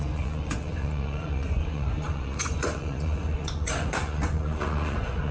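Crispy deep-fried egg roll wrappers crackling as they are pulled apart, a few sharp crackles and clicks, most of them bunched in the middle with the loudest about two and a half seconds in, over a low steady hum.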